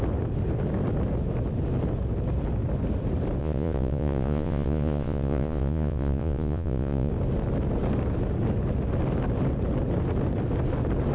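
Steady wind noise buffeting the microphone of a camera on a moving vehicle, over a low road rumble from the drive.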